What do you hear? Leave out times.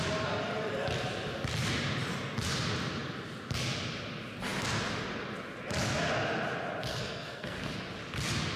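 A basketball being dribbled and bounced on a hard gym floor, with repeated thuds through the whole stretch, mixed with players' voices calling out during play.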